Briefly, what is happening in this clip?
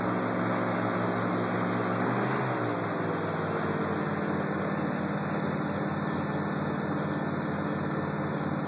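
Airboat engine and propeller running loud, the pitch slowly falling for most of the time.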